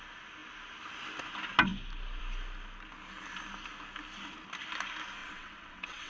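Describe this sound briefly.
Ice hockey play close to the goal: skates scraping the ice.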